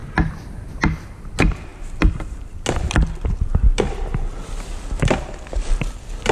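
Footsteps crunching through dry fallen leaves and twigs at a walking pace, a sharp crackling step about every two-thirds of a second.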